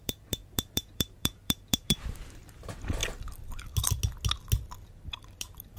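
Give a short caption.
A small comb with fine metal teeth scratched against a microphone grille and its teeth plucked with a fingernail, giving runs of sharp clicks with a faint metallic ring.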